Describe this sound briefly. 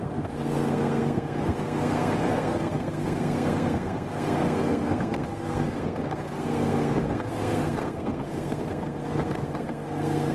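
Raider 26 powerboat's 460 cubic-inch Ford big-block V8 running hard through its Volvo Penta DPX sterndrive at speed, its engine note holding fairly steady with a couple of brief dips. Wind buffets the microphone over the rush of water.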